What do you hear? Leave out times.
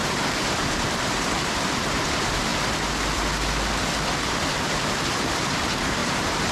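Hailstorm: hailstones and rain pelting rooftops and the ground in a steady, dense patter.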